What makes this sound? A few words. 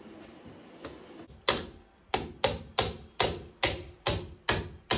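hammer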